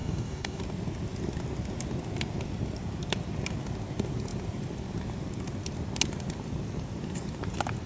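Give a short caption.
Wood campfire burning: irregular sharp crackles and pops of the burning logs over a steady low rumble of the flames.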